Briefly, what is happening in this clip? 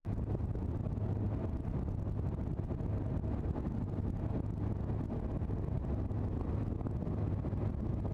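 Steady low drone of a fast ferry's engines heard on board while underway, with wind buffeting the microphone.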